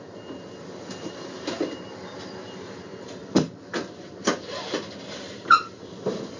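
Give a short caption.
Moving train heard from inside the driver's cab.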